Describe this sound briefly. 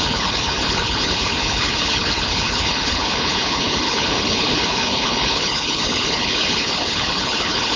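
Large vertical band saw cutting rain tree (trembesi) timber, its blade hissing through the wood over the steady running of the stationary engine that drives it. The cutting noise rises and falls as the slab is pushed through and drawn back.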